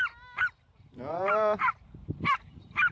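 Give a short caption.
Small dog yipping, about a dozen short, high-pitched yips in quick bursts.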